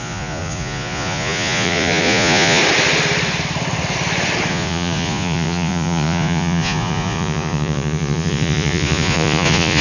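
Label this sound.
waves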